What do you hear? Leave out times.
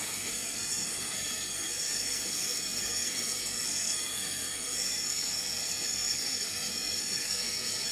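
Fiber laser welding machine running a continuous weld along the seam of a rotating stainless steel ball.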